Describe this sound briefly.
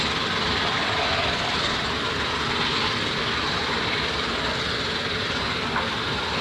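Distant, steady rushing jet noise from a Bombardier Global 5000's twin Rolls-Royce BR710 turbofans at takeoff power as the jet climbs away.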